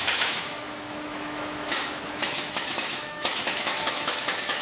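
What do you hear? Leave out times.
Pneumatic nail gun firing into a wooden sofa frame in quick runs of sharp shots.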